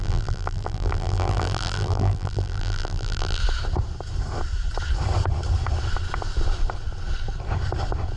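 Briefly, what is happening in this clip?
Skis running down a snow slope: wind rumbling on the microphone, a hiss of edges scraping snow that swells and fades with the turns, and frequent sharp clicks and knocks.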